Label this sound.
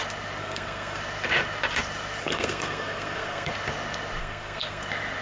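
plastic pieces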